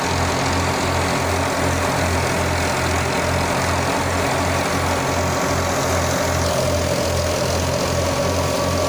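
Tractor diesel engine running steadily under load, driving a wheat thresher through its PTO shaft, with an even, rapid low throb. The thresher's drum and blower add a steady rushing whir as chaff is blown out.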